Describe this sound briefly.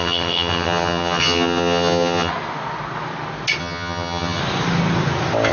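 Electric angle grinder cutting and grinding the stove's steel frame.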